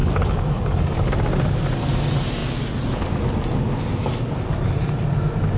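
Car driving on a loose gravel road, heard from inside the cabin: a steady low rumble of engine and tyres, with scattered small clicks of stones and a brief swell of hiss near the middle.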